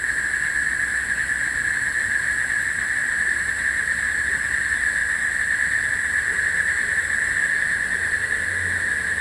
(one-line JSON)
{"title": "桃米紙教堂, 南投縣埔里鎮桃米里 - Next to the lotus pond", "date": "2016-06-07 20:10:00", "description": "Frogs chirping, motorcycle, Next to the lotus pond, Dogs barking\nZoom H2n MS+XY", "latitude": "23.94", "longitude": "120.93", "altitude": "468", "timezone": "Asia/Taipei"}